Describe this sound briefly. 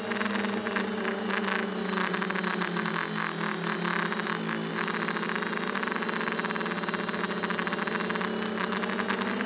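Emax 1806 brushless motors and HQ propellers of a Diatone 250 FPV quadcopter buzzing steadily in flight, heard from the onboard camera, the pitch drifting up and down as the throttle changes.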